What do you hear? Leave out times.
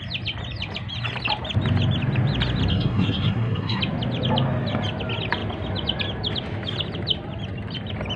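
Chickens clucking in many short calls in quick succession, over a low steady hum.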